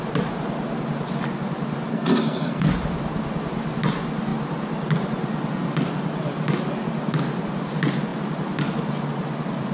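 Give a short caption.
Basketball bouncing on a stone patio: many separate sharp bounces at uneven intervals.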